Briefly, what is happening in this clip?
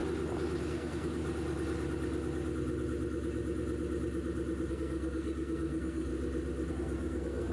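Ford Mustang GT's 4.6-litre three-valve V8 exhaust.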